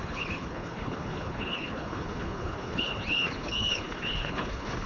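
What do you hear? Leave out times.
Steady rush of wind and surf on the coast, with short, clear, rising-and-falling bird calls: one or two singly.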